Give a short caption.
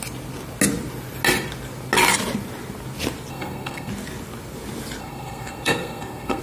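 Metal spoon clinking and scraping against a metal bowl of food: a few sharp clinks.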